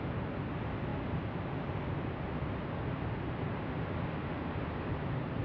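Steady roar of Niagara Falls: a dense, even rush of falling water that does not change.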